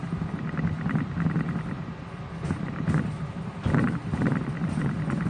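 Miniature ride-on electric train running along its track: a steady low hum with rapid clicking from the wheels on the rails, and one sharp knock about three and a half seconds in.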